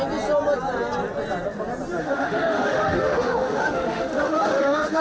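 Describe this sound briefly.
Chatter: several people's voices talking over one another, with no one voice standing out.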